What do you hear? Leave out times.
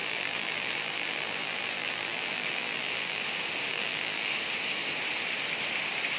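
Heavy rain pouring steadily onto a garden's lawn and leaves and a veranda roof: a dense, even hiss that does not let up.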